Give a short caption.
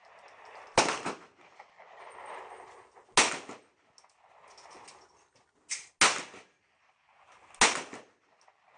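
Rimfire revolver firing single shots.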